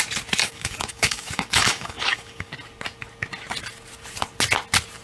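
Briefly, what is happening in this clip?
A deck of game cards being shuffled and handled by hand: a run of irregular short snaps and flicks of card stock.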